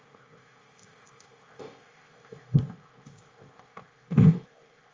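Sparse clicks and knocks from a computer mouse and keyboard at a desk, a few isolated strokes, the loudest a little over four seconds in and another at the very end.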